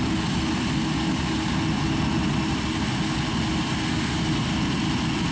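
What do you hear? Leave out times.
Claas Dominator 88 SL Maxi combine harvester running steadily under load while threshing rye: a constant engine drone with a steady whine from the machinery above it.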